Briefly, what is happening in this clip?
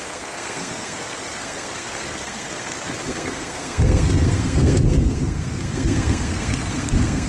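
Heavy rain falling in a steady hiss.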